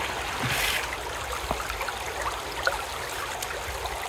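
Shallow river running steadily over rocks, with a brief splash about a second in as a jug of water is poured out into it.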